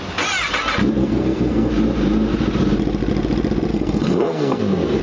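Kawasaki ZX-10R inline-four with an aftermarket slip-on exhaust being started: a brief whine of the starter motor, then the engine catches about a second in and settles into a steady idle. About four and a half seconds in, one quick throttle blip briefly swings the engine's pitch.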